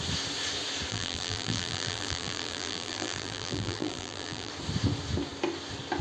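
Chopped tomatoes sizzling in hot oil and spice masala in a frying pan, with a steady hiss. A wooden spatula stirs and scrapes against the pan, its knocks coming more often in the second half.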